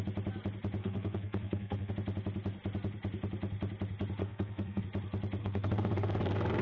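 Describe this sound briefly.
Yamaha R15 V3's 155 cc single-cylinder engine running through an aftermarket AR Austin slip-on exhaust. It idles.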